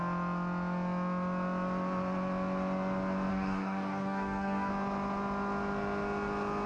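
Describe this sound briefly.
Toyota Starlet EP91's 1.3-litre 4E-FE four-cylinder engine under full load, heard inside the race car's bare cabin, its note climbing steadily.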